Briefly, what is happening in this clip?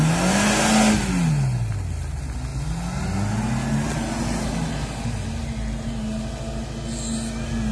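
Suzuki Jimny's engine pulling steadily as it drives through muddy water.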